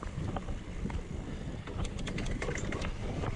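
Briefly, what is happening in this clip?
Wind buffeting the microphone over the rumble of knobby tyres rolling on a dirt trail, from a Specialized Kenevo electric mountain bike being ridden.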